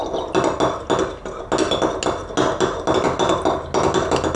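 A metal rod stirring inside a glass jar, knocking against the glass in quick, irregular clinks with a couple of short pauses. The jar holds turpentine and beeswax shavings that are starting to thicken into paste wax, so stirring is getting harder.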